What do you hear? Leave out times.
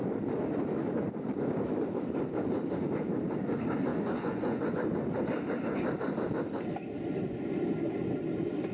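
Steam-hauled passenger train running along the track, heard from aboard: a steady rumble with the wheels clattering over the rail joints.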